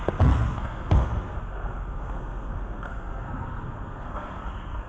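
Two heavy knocks close to the microphone, about half a second and a second in, as the camera mounted on the hockey goal is handled and set in place; then steady background noise with a low hum.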